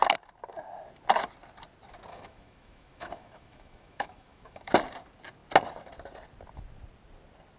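Dry, dead plant stalks cracking and snapping as they are handled and broken, about seven sharp, irregular cracks, the loudest about four and a half and five and a half seconds in.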